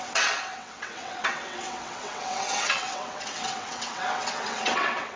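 Metal clanks and several short scrapes as a removed exhaust muffler and tailpipe section is handled and set down under a car on a lift.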